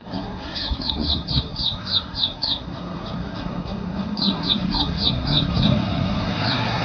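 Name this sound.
bird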